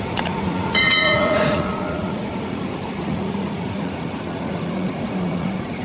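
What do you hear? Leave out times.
Light rail train running past a stop with a steady hum.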